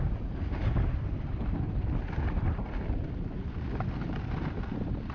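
Wind buffeting the microphone of a skier's body-worn camera, a low rumble with the hiss of skis sliding on groomed packed snow.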